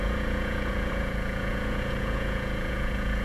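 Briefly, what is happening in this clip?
2020 Honda Rubicon ATV's single-cylinder engine running while it is ridden.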